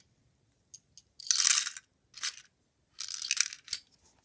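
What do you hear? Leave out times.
Lego City 60118 garbage truck's plastic parts clattering in three short rattling bursts.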